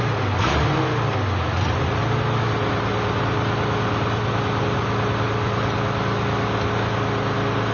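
Soviet T-34 tank's V12 diesel engine in a giant custom motorcycle, revving briefly with its pitch rising and falling, then settling into a steady, deep idle about two seconds in.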